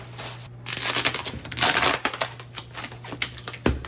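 Cardboard guitar box being slid out of a shipping carton, with plastic air-pillow packing crinkling and cardboard scraping, then a dull thump near the end.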